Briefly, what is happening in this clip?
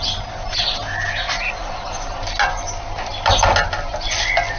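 Wet shredded cabbage squeezed by hand and chopped with a chef's knife on a plastic cutting board.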